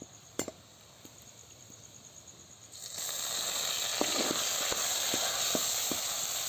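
Onions frying in oil in a steel kadhai, with a few spoon scrapes. About two and a half seconds in, a loud sizzle starts suddenly as ground masala paste goes into the hot oil, and it holds steady with the spoon knocking against the pan.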